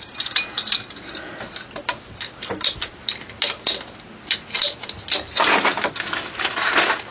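Scattered sharp clicks and clinks of a metal hand tool and brass fittings being handled while working blue PEX pipe, with a longer scraping rustle about five and a half seconds in.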